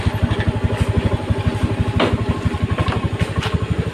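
Motor scooter engine idling with an even, fast putter, about a dozen beats a second. A single sharp knock sounds a little over two seconds in.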